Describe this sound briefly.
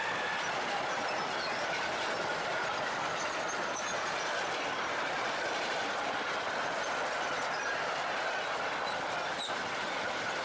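An electric-hauled freight train of covered wagons rolling past close by: steady wheel and rail noise with a high squealing tone from the wheels. The noise swells early, dips.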